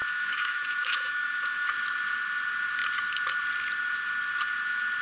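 Light clicks and taps from handling a leather strap and small plastic bottles on a wooden board, with a louder knock near the end as something is set down. A steady high-pitched whine and hiss runs underneath.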